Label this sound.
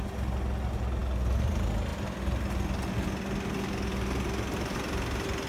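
minibus engine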